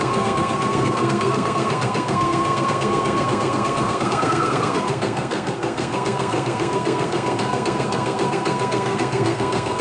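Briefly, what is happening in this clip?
CNY E900 computerized embroidery machine stitching a design in its hoop: a rapid, steady needle clatter over a motor whine that rises briefly in pitch several times.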